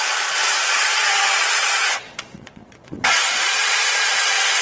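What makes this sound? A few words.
chainsaw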